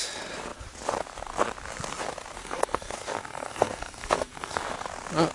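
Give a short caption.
Footsteps crunching in snow at an irregular walking pace.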